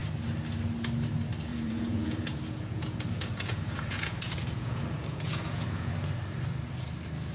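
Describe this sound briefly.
Light metallic clinks and scrapes of a flat steel recoil-starter spring being coiled tightly by hand, over a low steady background hum.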